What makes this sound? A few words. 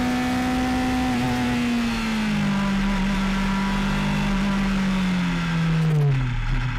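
race car engine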